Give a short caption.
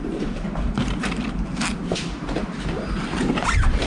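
Light rustling and scattered small knocks as shoes are handled on a wire shoe rack and a sneaker is pulled out, with handling noise from the camera.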